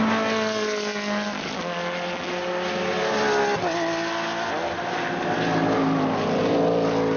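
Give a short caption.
Racing car engines at high revs as several race cars drive past one after another, the pitch climbing under acceleration and dropping sharply at gear changes.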